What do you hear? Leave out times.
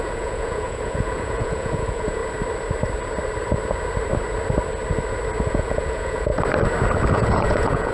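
Stream water heard from under the surface.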